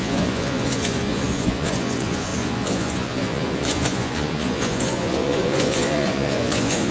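A steady low rumble with scattered, irregular sharp clicks, the handling and footfall noise of someone walking on a tiled floor while holding the recording phone.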